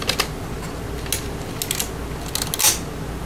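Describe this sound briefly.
Pentax K1000 35mm SLR being wound on and fired on blank frames to bring the frame counter to 0 after loading film.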